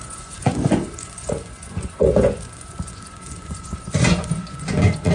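Hot oil sizzling faintly in a non-stick kadai, broken by scattered short knocks of pan and utensil, the loudest a single sharp knock a little under two and a half seconds in.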